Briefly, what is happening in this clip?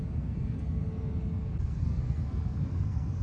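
Wind buffeting the phone's microphone outdoors: a steady, shifting low rumble.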